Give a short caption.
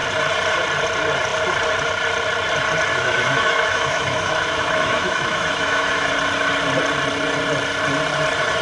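CNC milling machine's end mill cutting into the copper heat spreader of an Intel Core 2 Duo processor: a steady, continuous cutting sound with the spindle's held whine over it.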